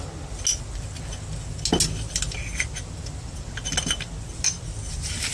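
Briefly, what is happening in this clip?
Scattered light metallic clicks and clinks as a motorcycle clutch basket and other engine parts are handled on a workbench, with a few brief rustles between.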